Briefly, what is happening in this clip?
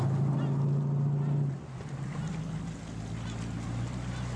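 A boat engine running with a low steady hum.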